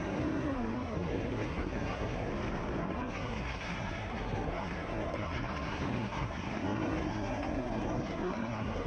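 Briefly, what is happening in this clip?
Off-road enduro motorcycle engine running hard, its revs rising and falling repeatedly as the bike rides a muddy track, with wind noise and splashing underneath.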